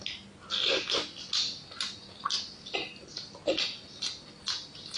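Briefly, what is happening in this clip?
Close-up eating of a cooked crab and its roe.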